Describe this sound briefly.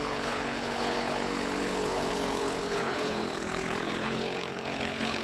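Supercharged, twin-turbocharged Ford Cortina engine held at high revs through a burnout, spinning the rear tyres.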